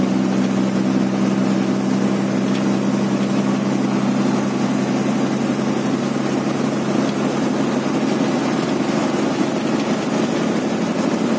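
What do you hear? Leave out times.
Steady drone of a state transport bus's diesel engine and road noise, heard from inside the cabin while it cruises on the highway. A faint high-pitched whine sits above the drone.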